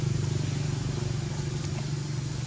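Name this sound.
engine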